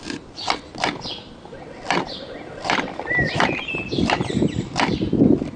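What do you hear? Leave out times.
Kitchen knife slicing raw carrot on a wooden cutting board.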